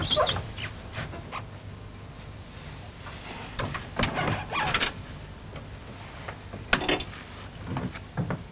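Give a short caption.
An old wooden wardrobe being opened.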